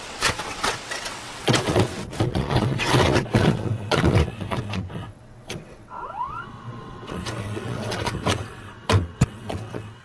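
A VHS video recorder's tape mechanism loading a cassette: a run of clicks and clunks with motor whirring, and a short rising whir partway through as the tape starts to play.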